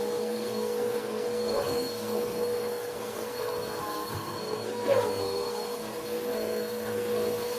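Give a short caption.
Bissell Helix Turbo upright vacuum running steadily on carpet, its motor giving a constant whine.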